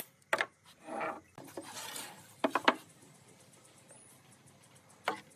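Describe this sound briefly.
Nail gun firing brads into pine boards: a string of sharp single shots, often two or three in quick succession, between softer knocks and scrapes of the boards being handled on the table.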